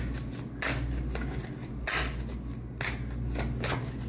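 A deck of tarot cards being shuffled by hand: a series of short, crisp card-shuffling bursts, roughly one a second, the loudest about two seconds in.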